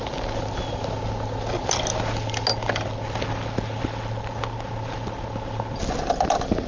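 Light scattered clicks and knocks of fishing gear being handled in a plastic kayak, with a cluster of sharper clicks near the end. Under them runs a low steady hum that stops about five and a half seconds in.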